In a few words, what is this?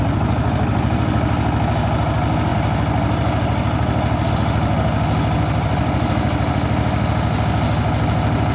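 circular saw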